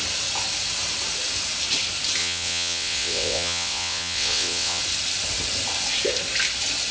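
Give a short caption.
Bathroom sink tap running while a face is rinsed with splashing handfuls of water to wash off cleanser.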